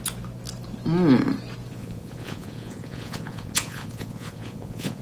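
Close-up chewing of crisp salad lettuce, with a short hummed "mm" about half a second in. A few sharp clicks of a metal fork against a glass salad bowl come through, the loudest a little before three and a half seconds in.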